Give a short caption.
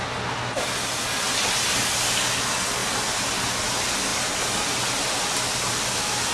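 Steady kitchen machinery noise: an even, fairly loud hiss over a low electrical hum.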